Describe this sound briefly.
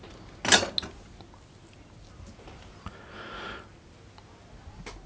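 Small tools being handled at a workbench.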